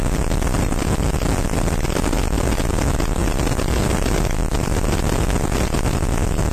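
Skiff's outboard motor running steadily under way, very loud and even, with no change in pitch.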